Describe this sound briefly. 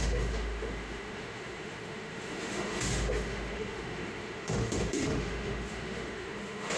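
Kicks landing on a free-standing punching bag.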